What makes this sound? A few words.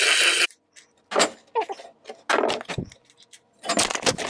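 cordless drill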